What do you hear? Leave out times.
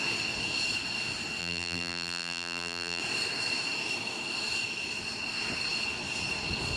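F-16 fighter jet's turbofan engine running on the ground.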